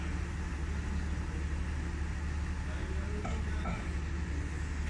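A steady low hum, with two or three light metallic knocks a little after three seconds in, as the parts of the opened air brake booster are handled.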